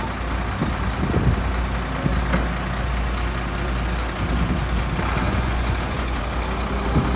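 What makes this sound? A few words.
diesel engine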